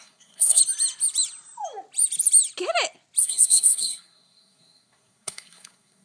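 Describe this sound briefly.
Wolf-hybrid pup crying and whining in distress over his teddy bear out of reach: high-pitched cries in short bouts with pauses between, several sliding down in pitch.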